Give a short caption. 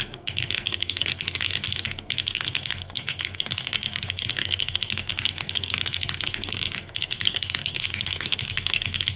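Continuous typing on a 7V by Gok mechanical keyboard fitted with lubed new-old-stock vintage Cherry MX Black linear switches, a UHMWPE plate and GMK keycaps. The steady run of keystrokes is broken by a few short pauses.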